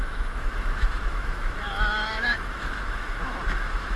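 Rumble and hiss of rushing glacial river water around a rowed inflatable raft, with a single brief honk-like squeak of an oar working in its metal oarlock about two seconds in.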